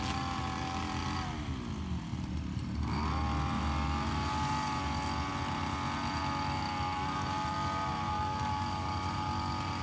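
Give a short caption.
Small two-stroke engine of a backpack power sprayer running steadily at high speed.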